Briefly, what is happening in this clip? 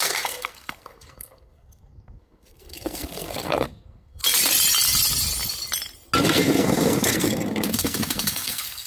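Glass bottles shattering one after another, about a dozen breaks each with a sharp crash tailing off into tinkling fragments.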